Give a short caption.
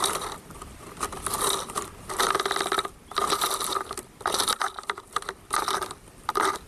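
Irregular short clicks and scrapes of sticks being shifted in a black stork's twig nest as the stork works the nest material with its bill.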